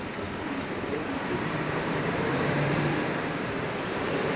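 Street traffic noise with a passing vehicle's engine, growing louder around the middle.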